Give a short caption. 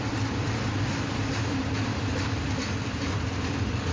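A train of Eaos open freight wagons rolling steadily past: a continuous rumble and rattle of wheels on the rails.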